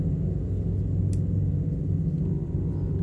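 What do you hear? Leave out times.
A steady low rumble.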